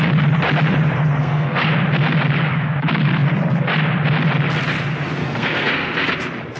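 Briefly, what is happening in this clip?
Artillery barrage from old wheeled field guns: guns firing and shells exploding in quick, overlapping succession over a steady low drone.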